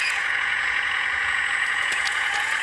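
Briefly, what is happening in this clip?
1/14-scale RC construction models running: a steady high-pitched motor and gear whine that drops out briefly several times.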